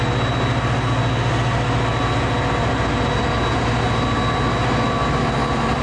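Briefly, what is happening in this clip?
Amtrak EMD F40PH diesel locomotive running steadily, a low, even engine drone with a few steady tones above it and no change in pitch or level.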